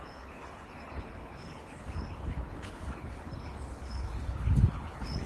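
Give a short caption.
Wild birds calling in the countryside.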